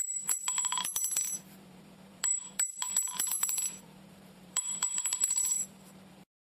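Spent cartridge case falling and bouncing, three times: each drop is a quick run of bright metallic clicks and pings lasting about a second and a half before it settles.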